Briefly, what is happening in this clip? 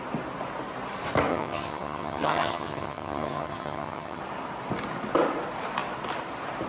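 Scissors cutting packing tape along the seams of a large cardboard box, with several sharp snips and tape tears and cardboard flaps rustling as they are lifted open, over a steady background hiss.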